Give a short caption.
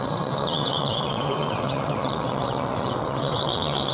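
Several songbirds singing phrases and trills again and again over a steady background hiss.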